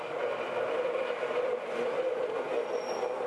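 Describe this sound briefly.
Heritage tramcar running along the track toward and past the listener.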